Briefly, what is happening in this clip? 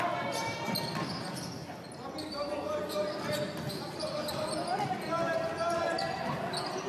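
Live basketball game sound from the court: a ball bouncing on the floor amid players' and crowd voices echoing in a large sports hall. It starts abruptly.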